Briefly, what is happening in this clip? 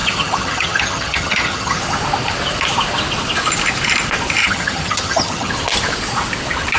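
Light clicks, taps and clatters of metal tool parts being handled and fitted together: a chainsaw chain and bar and a hand-held angle grinder.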